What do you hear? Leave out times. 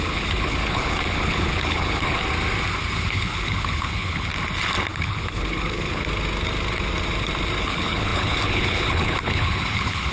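Racing kart engine running hard around a wet track, its pitch climbing along the straights and falling away when the throttle is lifted for corners. Over it comes a steady hiss of wind and water spray, with scattered sharp clicks.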